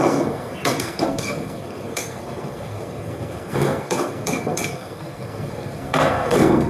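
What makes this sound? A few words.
spatula and wok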